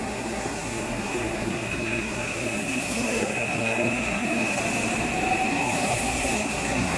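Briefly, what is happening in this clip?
Seibu 001 series 'Laview' electric train pulling out along the platform.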